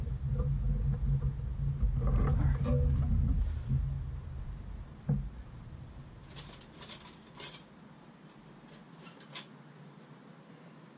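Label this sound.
hand tools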